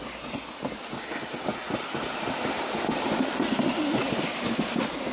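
Plastic sled being pulled over packed snow: a continuous scraping rumble with irregular bumps and knocks, getting louder about halfway through.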